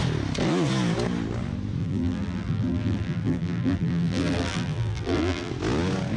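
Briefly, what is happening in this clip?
Motocross dirt bike engine revving up and down over and over, its pitch rising and falling as the bike is ridden around the track.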